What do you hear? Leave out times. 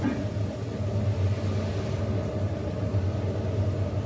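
Chicken pieces frying quietly in a wok.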